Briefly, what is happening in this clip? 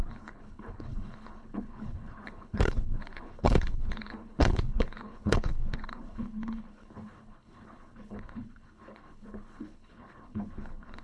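Outrigger canoe paddle strokes: the blade catching and pulling through the water, with water washing along the hull.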